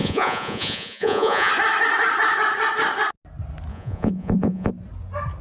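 A person laughing loudly. After a sudden cut, a quick run of four sharp knocks against a wooden door over a low steady hum.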